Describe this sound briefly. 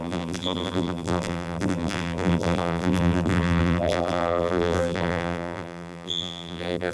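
Basketball bouncing again and again on a hardwood gym floor, with voices calling out during play.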